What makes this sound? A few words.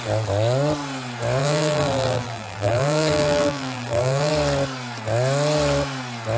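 chainsaw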